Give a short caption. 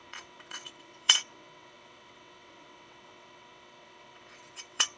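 Scattered metallic clinks and taps as the Honda Hobbit moped engine's aluminium cylinder head is picked up, handled and set down onto the cylinder.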